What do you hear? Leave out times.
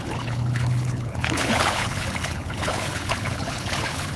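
Shallow river water splashing and trickling around a wading man and a large white sturgeon held in the shallows for release, over a steady low hum.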